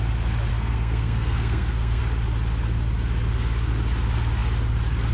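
Fishing charter boat under way: its engine runs at a steady, even hum, with a constant rush of water spraying along the hull.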